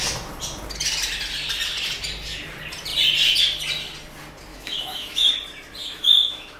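A flock of budgerigars chirping and chattering, with short, sharp calls coming quickly one after another in the second half.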